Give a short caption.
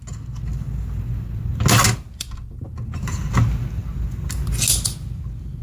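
Spring-loaded desoldering pump (solder sucker) snapping again and again as it is fired to pull solder off capacitor joints during a recap.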